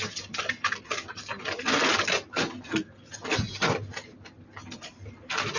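Paper rustling and crinkling with scattered light taps as paper cut-out apples are pulled off a paper poster and handled into a paper basket, with a longer rustle about one and a half seconds in and a sharp tap about three and a half seconds in.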